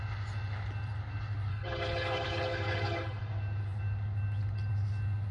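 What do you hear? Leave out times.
Union Pacific EMD SD70M diesel locomotive approaching.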